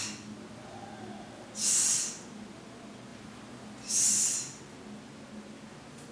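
A woman's sharp breaths out, four of them about two seconds apart, one with each sumo squat repetition.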